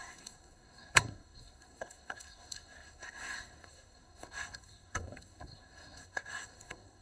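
Kitchen knife cutting raw beef into large chunks on a wooden cutting board: soft slicing and scraping with a few knocks on the board, the loudest about half a second in and another about four and a half seconds in.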